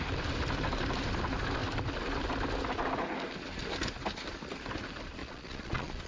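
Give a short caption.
A downhill mountain bike ridden fast down a gravel and dirt trail, recorded on a GoPro Hero 9: steady wind rush on the microphone over tyre rumble and rattle from the ground, with a few brief squeaks.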